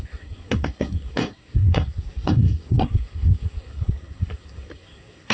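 Hands pressing and tapping the bottom cover of a Jumper EZbook X3 laptop down onto its case: a string of sharp clicks and knocks with dull thumps in the middle, one loud click near the end.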